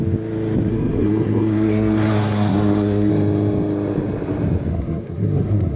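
A motor vehicle's engine drones as it passes close by, loudest about one and a half to two and a half seconds in and then fading away.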